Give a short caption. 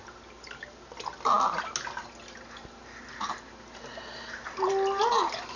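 Water splashing and dripping as a newborn is washed in a kitchen sink.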